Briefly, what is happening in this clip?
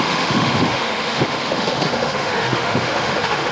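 A heavy engine running steadily.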